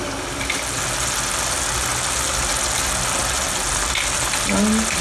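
Beef curry masala sizzling and simmering steadily in an uncovered pan as its liquid cooks down, with a few light clicks near the end.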